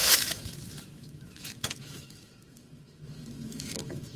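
Plastic handling noise: a blue corrugated plastic hose is twisted and forced onto an orange plastic fitting, with a scraping rush at the start and a few short clicks and creaks. The hose is a tight fit that will not slide on without being heated.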